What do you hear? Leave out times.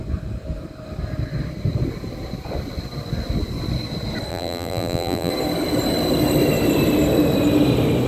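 nordbahn Stadler FLIRT electric multiple unit pulling into the platform and slowing: a rumble of wheels on the track with a high whine that falls slightly in pitch.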